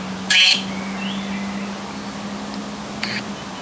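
Necrophonic ghost-box app on a phone speaker giving out one short voice-like fragment about half a second in, over a faint steady hum; a fainter blip follows near the end.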